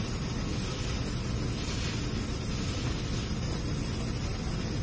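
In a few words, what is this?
workshop ambience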